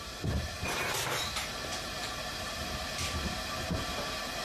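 Kitchenware clanking: a few knocks and clinks, the loudest cluster about a second in and single knocks near three and four seconds.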